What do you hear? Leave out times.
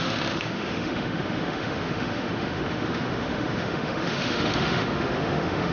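Steady outdoor rumble of distant engines with a noisy wash over it. A few sharp clicks and brief swells of hiss come and go.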